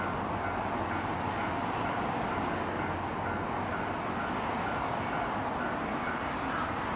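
Level-crossing warning bell ringing in an even rhythm, about two and a half strikes a second, over the steady rolling noise of a tank-car freight train passing the crossing.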